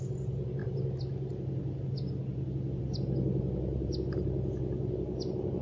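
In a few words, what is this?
bird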